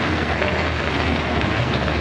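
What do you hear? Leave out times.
Heavy rain falling steadily, with a low steady rumble underneath.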